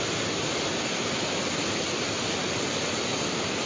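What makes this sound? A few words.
fountain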